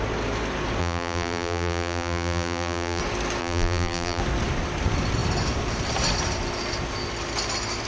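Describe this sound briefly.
New Holland T4.100 tractor running steadily under load as it pulls a Glencoe five-shank chisel plow through corn-stalk ground.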